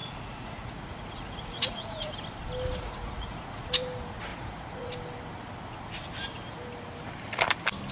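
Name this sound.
songbirds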